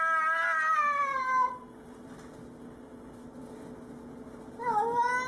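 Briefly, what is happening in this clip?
Domestic cat giving drawn-out territorial threat yowls at an intruding cat.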